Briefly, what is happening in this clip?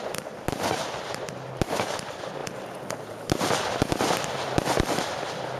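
Professional aerial fireworks display.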